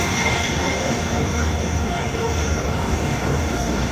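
Turquoise Frankfurt light-rail train of coupled cars running past close to the platform: a steady rumble of wheels on rails and running gear.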